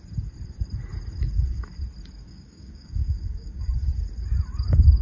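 Night insects chirping steadily in two high, finely pulsed tones, over a faint uneven low rumble.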